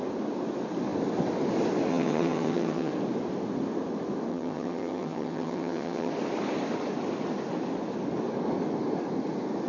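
Sea waves washing on a rocky shore: a steady rushing noise that swells a little about one and a half seconds in, with wind buffeting the microphone.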